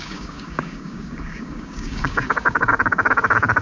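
Rapid duck feeding chatter: after about two quiet seconds, a fast, even run of short chuckling notes starts about halfway through and cuts off abruptly at the end.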